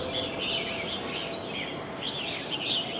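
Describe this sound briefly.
Small birds chirping and twittering in the trees, many short calls overlapping.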